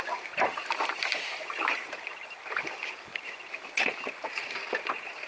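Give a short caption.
Close handling noise on a small boat as a fish caught on a sabiki rig is taken in hand and unhooked.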